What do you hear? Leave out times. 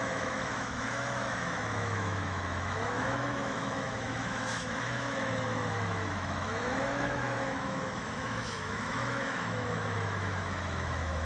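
A heavily loaded lorry's diesel engine revving up and dropping back again and again as the truck struggles through deep mud.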